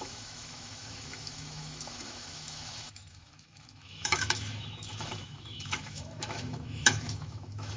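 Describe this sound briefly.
Chopped potatoes, carrots and fenugreek leaves dropped into hot masala in a steel pan, sizzling steadily.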